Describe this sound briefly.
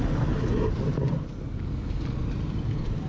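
Motorcycle engines of passing Philippine tricycles (motorcycles with sidecars) running on a dirt road.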